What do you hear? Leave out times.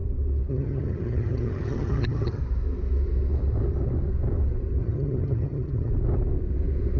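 Steady low rumble of a bike in motion on the road.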